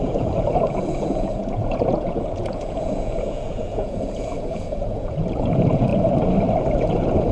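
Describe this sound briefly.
Muffled underwater ambience picked up by a camera underwater during a scuba dive: a steady low rush of water with gurgling.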